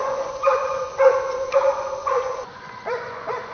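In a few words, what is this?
dog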